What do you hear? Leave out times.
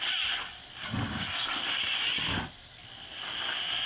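Makita half-inch corded drill with a mixing paddle, mixing thin-set tile mortar in a plastic bucket.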